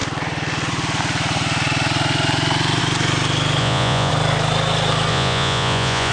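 A small engine running steadily: a low drone with a fast, even pulse and a faint high whine above it. It cuts off suddenly near the end.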